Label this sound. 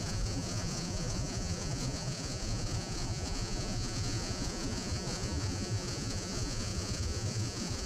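flowing water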